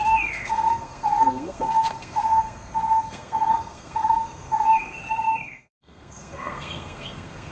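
Birds calling: one bird repeats a short, even-pitched note about two to three times a second, while a longer falling call sounds twice. A faint steady high tone runs beneath. The calls stop abruptly about five and a half seconds in, leaving quieter outdoor ambience with faint chirps.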